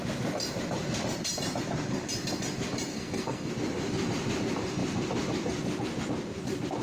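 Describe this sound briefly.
A freight train's wagons rolling past at speed, very close. The steady rumble of the wagons is broken by a rapid clatter of wheels on the rails.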